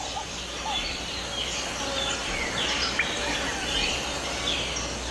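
Outdoor ambience of many small birds chirping and twittering, short quick calls overlapping, with one louder sharp chirp about two and a half seconds in.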